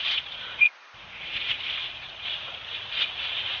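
Irregular rustling and crunching of footsteps moving quickly through leaves and brush, with the carried camcorder shaking. About a second in there is a short, sharp high-pitched blip, the loudest moment, followed by a brief dropout.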